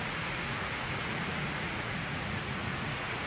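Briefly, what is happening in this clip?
Rain falling steadily in a night thunderstorm, with low rumbles of thunder swelling and fading several times.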